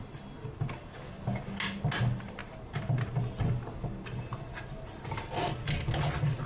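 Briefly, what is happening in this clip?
Irregular plastic clicks and knocks of a blender base being handled.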